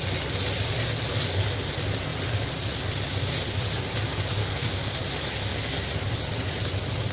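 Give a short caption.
Shirataki rice frying in a wok with a steady sizzle, while a silicone spatula stirs and scrapes it through the oil.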